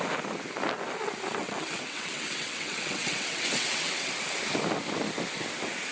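Sea surf surging and washing over a rocky reef shelf, the foaming water hissing, with a swell of wash about three and a half seconds in. Wind buffets the microphone in gusts.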